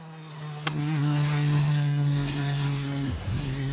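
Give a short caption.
Open-wheel hillclimb race car's engine revving hard up the mountain road, its pitch rising again and again as it pulls through the gears.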